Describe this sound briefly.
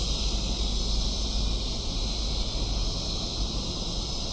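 Steady outdoor background hiss with a fluctuating low rumble from wind on the microphone.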